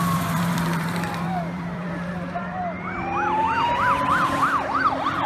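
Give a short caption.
Police car siren in a pursuit.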